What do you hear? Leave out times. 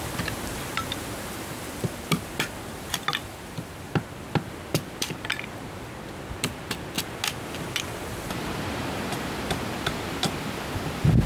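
Bamboo tubes being cut and chopped by hand with a saw and a machete: irregular sharp knocks and taps.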